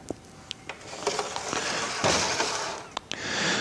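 Metal parts being handled on a steel workbench: several light clicks and knocks, the sharpest near the end, with rustling between them as a flywheel with its clutch disc is moved across the bench.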